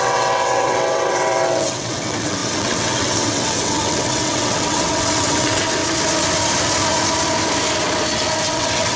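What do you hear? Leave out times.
Union Pacific diesel freight train.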